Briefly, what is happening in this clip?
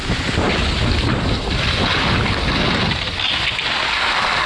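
Wind rumbling on a GoPro's microphone during a ski run.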